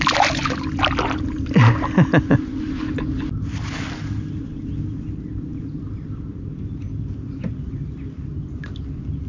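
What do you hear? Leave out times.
Kayak drifting on calm water: low wind rumble on the microphone, light water sloshing and faint ticks of gear against the hull.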